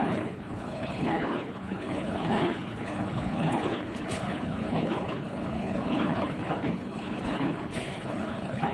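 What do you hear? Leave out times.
Plastic film washing and recycling line running.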